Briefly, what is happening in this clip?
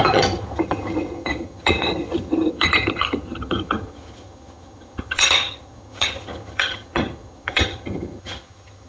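Steel being struck with a hammer on an anvil.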